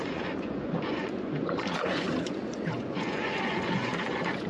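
Water lapping and sloshing against a small boat's hull, with a few light knocks and a short louder splash about two seconds in.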